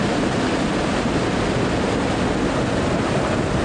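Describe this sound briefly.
Whitewater rapid rushing through a rocky river channel: a loud, steady noise of churning water with no breaks.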